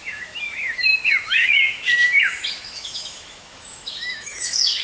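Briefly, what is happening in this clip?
Several small birds chirping and twittering at once, in bursts of quick high notes separated by short lulls.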